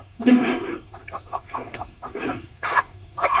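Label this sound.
chicken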